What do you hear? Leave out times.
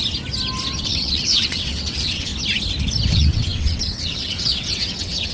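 A flock of sparrows and chaffinches chirping, with many short, overlapping chirps throughout.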